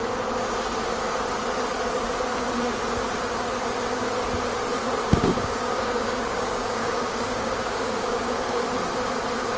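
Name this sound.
honeybees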